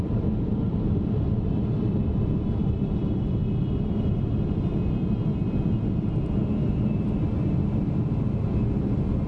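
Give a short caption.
Cabin noise of a Boeing 777-300ER rolling out on the runway after landing, heard beside its GE90 engine.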